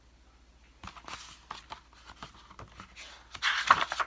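Hands handling a picture book: faint paper rustles and taps, then a louder rustle of a page being turned near the end.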